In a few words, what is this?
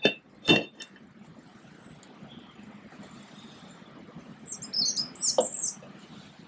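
brake parts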